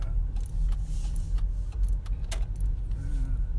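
Car cabin noise from a moving car: a steady low road and engine rumble, with a series of sharp clicks about twice a second.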